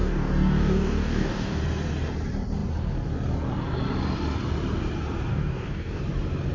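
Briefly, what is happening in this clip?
Street traffic.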